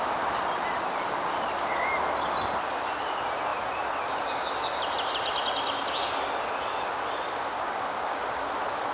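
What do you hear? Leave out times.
Small birds calling over a steady background hiss of outdoor ambience.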